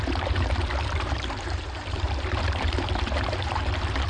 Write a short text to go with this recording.
water running down through a pipe from a mountain waterbank